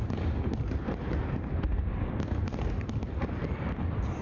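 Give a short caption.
Aerial firework shells bursting in quick succession: a continuous barrage of low booms with many sharp cracks and pops laid over it.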